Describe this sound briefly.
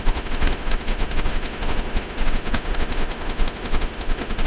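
Computer mouse clicking over and over as stitch points are placed one at a time in embroidery digitizing software, over a low steady hum.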